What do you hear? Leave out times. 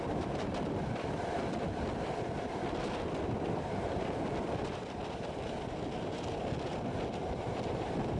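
Passenger train carriage running at speed, heard from a carriage window: a steady rumble of wheels on rails, with scattered clicks over the rail joints and a faint steady whine at times.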